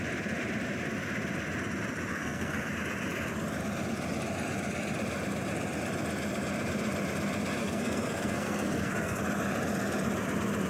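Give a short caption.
2010-model Swaraj 8100 combine harvester, fitted with a straw management system (SMS), running steadily while it cuts ripe paddy: a continuous mechanical din from its engine and threshing gear that grows slowly louder as the machine comes closer.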